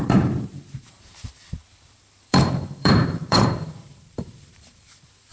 erkrath, neandertal, altes museum, steinzeitwerkstatt - steinzeitwerkstatt - faustkeil und baum
klänge in der steinzeitwerkstatt des museums neandertal - hier: bearbeitung eines baumes mit dem faustkeil
soundmap nrw: social ambiences/ listen to the people - in & outdoor nearfield recordings, listen to the people